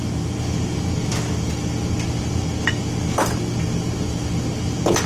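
Small metal parts of a model steam engine being handled and set down on a workbench: a few light clicks and one short ringing clink, the sharpest a little under three and a half seconds in, over a steady low hum.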